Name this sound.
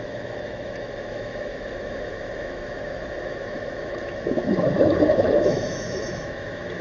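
diver breathing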